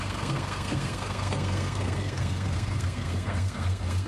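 An engine idling steadily, a continuous low hum.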